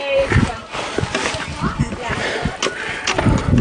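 People's voices talking, mixed with many scattered knocks and scuffs from handheld movement over rock, and a low rumble near the end.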